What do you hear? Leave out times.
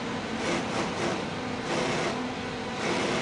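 Industrial sewing machines stitching leather upholstery, running in short bursts of rapid stitching with brief pauses between.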